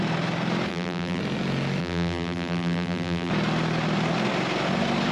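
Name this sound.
tractor engine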